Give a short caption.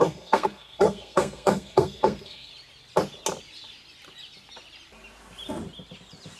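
Hammer blows fixing corrugated roofing sheets onto a coop roof.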